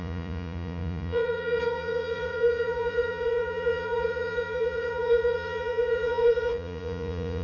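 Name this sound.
ship whistle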